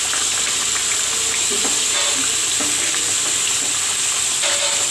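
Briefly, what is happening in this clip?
Puffed-up kachoris deep-frying in refined oil in a kadai over a low flame: a steady sizzle.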